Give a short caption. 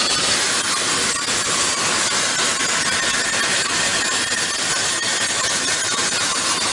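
Plasma torch on a CNC gantry drilling and cutting machine cutting through steel plate: a loud, steady hiss with a high-pitched whine in it.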